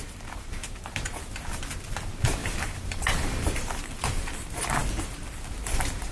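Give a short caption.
Newborn puppies suckling from their mother.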